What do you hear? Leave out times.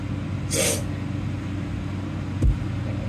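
A woman breathing in shakily and sniffling as she holds back tears.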